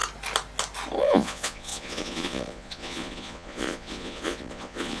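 Crunching and chewing of whole grain rye crispbread sandwiches with a creamy cheese-and-chive filling, a quick irregular run of sharp crunches. Very crunchy.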